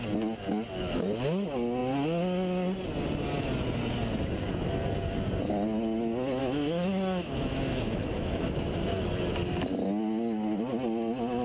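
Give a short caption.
Yamaha YZ125's two-stroke single-cylinder engine, heard from on board, revving hard under acceleration and dropping off between pulls, the revs climbing and falling several times as the rider works the throttle and gears, with a constant rush of wind noise.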